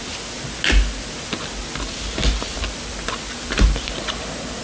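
Trading cards flicked and slid off a stack in the hand, giving a few sharp clicks, three louder ones about a second and a half apart, over near silence.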